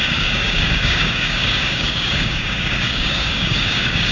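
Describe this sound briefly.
Steady wind rush buffeting the microphone of a rider's head-mounted camera while riding a horse at speed across a grass field.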